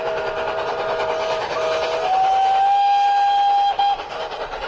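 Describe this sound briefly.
Two steam locomotives hauling a passenger train past, running steadily with the clatter of the train.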